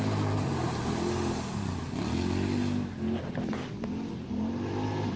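Side-by-side UTV engine running and revving up and down over and over as it is driven through mud, with a couple of short knocks about three and a half seconds in.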